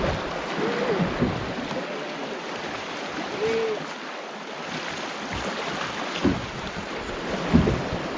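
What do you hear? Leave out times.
Green River water rushing, with wind buffeting the microphone.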